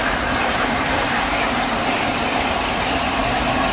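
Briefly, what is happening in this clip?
LNER A4 Pacific 60009 Union of South Africa's three-cylinder steam locomotive running at the head of its train, heard from a carriage close behind.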